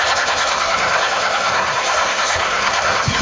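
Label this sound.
car engine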